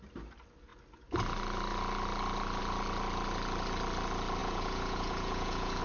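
Mantus portable scuba air compressor switched on: about a second in it starts abruptly and runs at a loud, steady pitch, filling a connected scuba cylinder. Before it starts, only the quiet hum of its cooling-water pump is heard.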